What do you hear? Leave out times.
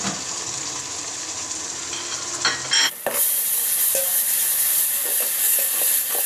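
Sliced onions frying in hot oil in an aluminium pot, a steady sizzle, with a metal spatula stirring and scraping against the pot again and again.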